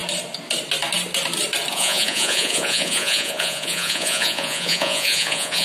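A metal spoon stirring thick homemade liquid hand soap in a metal pot: continuous fast scraping and clinking against the pot's sides and bottom, with a wet sloshing of the soap.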